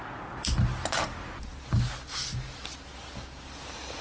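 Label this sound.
handling noise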